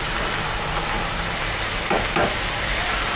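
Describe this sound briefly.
Radish and spinach sabzi sizzling steadily in oil in a nonstick wok as it is fried down and stirred with a wooden spatula.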